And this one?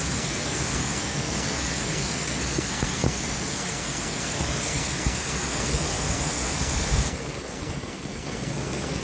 Soundscapes > Nature
STORM-Samsung Galaxy Smartphone, CU Thunderstorm, Severe, Rain, Wind Nicholas Judy TDC
A severe thunderstorm with very heavy rain, booming, rumbling and crashing.
Phone-recording, wind, rain, crash, thunderstorm, rumble, boom, thunder, severe